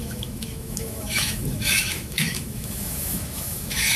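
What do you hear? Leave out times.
Small plastic stemmed cups being slid across a tabletop to rearrange them, in several short scraping rubs.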